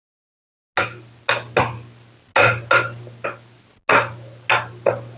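Rolling pin knocking against dough and a silicone mat as it is pushed back and forth: about nine short, fairly faint knocks in a little over four seconds, each dying away quickly.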